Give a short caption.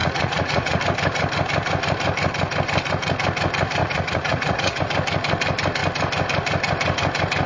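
Isuzu 2AB1 two-cylinder marine diesel idling on a test run, its firing pulses steady and even.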